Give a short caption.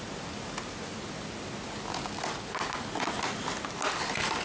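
Crinkling and rustling of plastic packaging.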